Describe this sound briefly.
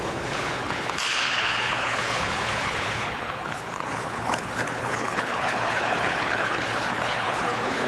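Ice hockey on an indoor rink: skate blades scraping and carving the ice, with sharp clacks of sticks and puck throughout, over a steady low hum.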